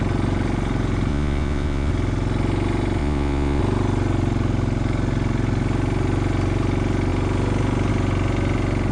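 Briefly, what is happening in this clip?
Suzuki King Quad 400 ASi ATV's single-cylinder engine running under load as the front plow blade pushes snow.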